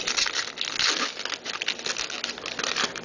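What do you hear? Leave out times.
Foil wrapper of a 2011 Topps Series 2 baseball card pack being torn open and crinkled by hand.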